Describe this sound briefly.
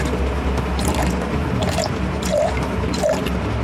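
Distilled water poured in a stream from a plastic bottle into a glass beaker.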